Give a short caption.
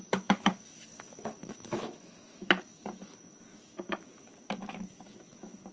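Scattered light clicks and taps of plastic toy figures being handled and set down on a wooden table, over a faint steady high-pitched whine.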